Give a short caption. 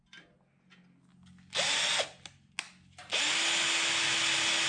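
Electric drill with a 1/8 inch bit boring pilot holes through sheet-metal rocker panel patch, the first of two sizes for plug-weld holes.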